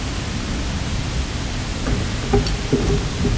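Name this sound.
room tone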